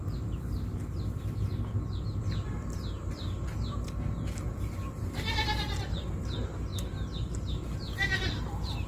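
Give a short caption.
Short, quavering animal bleats.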